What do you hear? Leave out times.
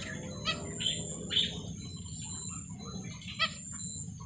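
Zebra finches giving short, scattered chirps and calls over a steady high-pitched insect trill and a low background hum.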